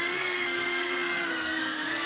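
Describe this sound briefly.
Drone's motors and propellers running with a high whine.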